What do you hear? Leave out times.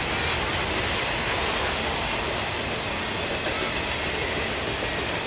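Norfolk Southern intermodal train of trailer-carrying flatcars passing close by at speed: the steady noise of steel wheels rolling over the rails.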